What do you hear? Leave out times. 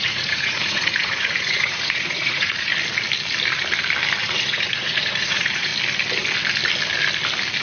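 Cassava pieces deep-frying in hot oil in a wok, a steady loud sizzle.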